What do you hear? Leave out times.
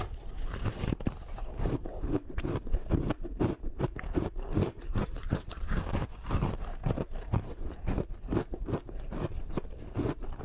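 Close-miked crunching of chunks of frosty, powder-coated ice being bitten and chewed: a dense, irregular run of sharp cracks and crackles.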